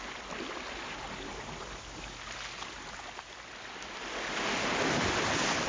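Sea waves washing on the shore, a soft even rush that swells again near the end.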